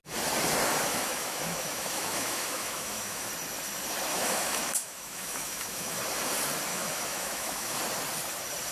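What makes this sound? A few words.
waves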